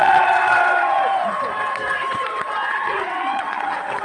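Wrestling crowd shouting and cheering, several voices overlapping, some holding long drawn-out calls in the first second or so.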